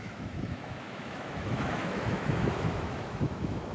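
Ocean surf washing up a sandy beach, swelling about halfway through, with wind rumbling on the microphone.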